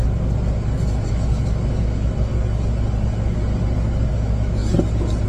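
Steady low hum of background room noise with no distinct sound events, and a faint soft tick about four and a half seconds in.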